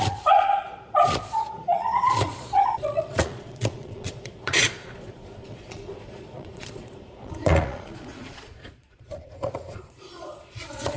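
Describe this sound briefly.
Kitchen knife chopping and dicing a red onion on a plastic cutting board: irregular sharp taps of the blade on the board.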